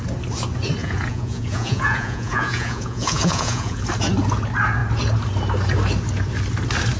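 Dogs whining faintly while held on a stay, a few short whines scattered through the middle, over a low steady hum.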